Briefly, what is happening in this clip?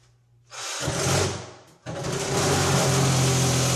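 Hammer blows breaking through a fiberglass tub surround, in quick clusters of sharp strikes with short pauses.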